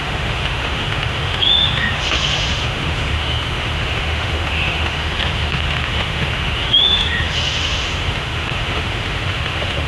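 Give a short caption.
Steady rain falling in woodland.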